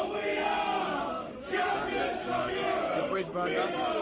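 Crowd of football fans chanting together, many men's voices overlapping loudly and continuously.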